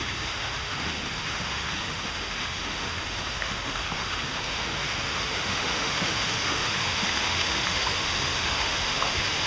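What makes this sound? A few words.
fountain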